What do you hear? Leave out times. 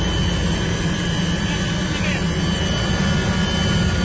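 Helicopter cabin noise in flight: the steady drone of the rotor and turbine engine, with a constant high-pitched whine over it.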